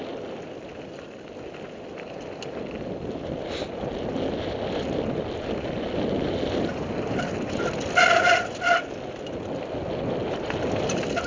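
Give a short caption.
Mountain bikes rolling along a dirt singletrack, with a steady rush of wind and tyre noise on the helmet-camera microphone. Several short, high brake squeals cut through.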